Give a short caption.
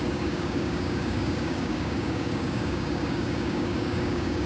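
EH500 electric locomotive's cooling blowers running loud and steady while the locomotive stands, with a strong humming tone under the rush of air.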